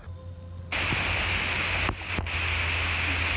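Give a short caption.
Steady rushing hiss of wind on the microphone and through the pine trees, in two stretches that start and stop abruptly.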